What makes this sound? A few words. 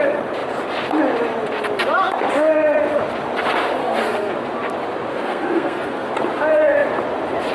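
tennis rally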